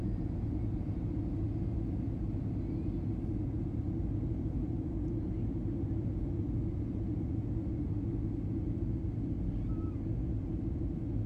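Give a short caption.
Steady low rumble of a jet airliner's cabin noise, engines and airflow, heard from a window seat on descent.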